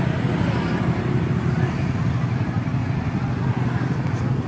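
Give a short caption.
Steady low rumble of a motor vehicle engine running close by, with traffic and onlookers' voices mixed in.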